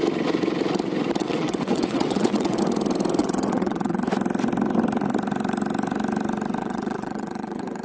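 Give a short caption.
Two-stroke engine of a 1985 Rajdoot motorcycle running steadily while being ridden along the road.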